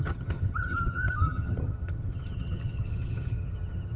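Bird calls across an open pond: a short wavering whistle about a second in, then a long, high, slowly falling call. A steady low rumble lies underneath.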